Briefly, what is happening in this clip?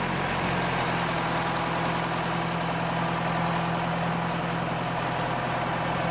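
John Deere 500C backhoe's engine running steadily while the backhoe boom and bucket are worked hydraulically.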